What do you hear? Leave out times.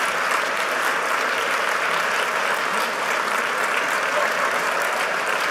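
Audience applauding steadily.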